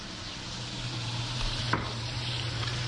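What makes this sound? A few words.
frying onion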